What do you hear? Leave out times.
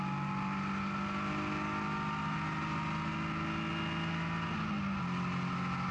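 BMW E36 M3 race car's straight-six engine under load at speed, heard from inside the stripped, caged cabin.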